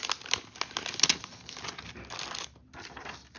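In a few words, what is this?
plastic bag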